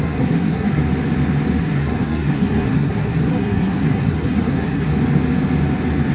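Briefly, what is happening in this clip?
Cabin noise of a Boeing 787-9 taxiing: a steady low rumble from the engines at taxi power and the wheels rolling on the taxiway, with a faint steady whine above it.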